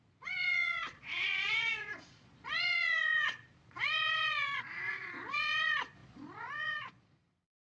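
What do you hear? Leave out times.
Cat meowing repeatedly.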